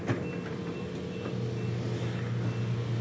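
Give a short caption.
Diesel construction machinery, an excavator and a backhoe loader, running steadily, with a handful of sharp metallic clanks.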